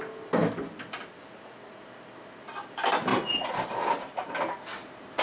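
Handling knocks of a wooden wall board and a steel T-hinge on a wooden bed frame: a sharp knock at the start and another under half a second in, scraping with a few metallic clinks around two and a half to three and a half seconds in, and two more knocks near the end as the board is lifted and set on edge.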